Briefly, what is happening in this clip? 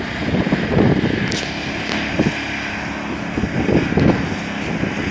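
Engine of a tracked amphibious all-terrain vehicle running steadily as it swims, its tracks churning the water, with several short louder bursts of noise along the way.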